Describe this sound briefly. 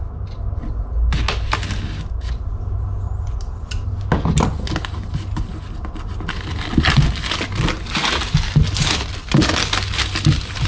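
Clear plastic shrink-wrap being torn and peeled off a cardboard product box.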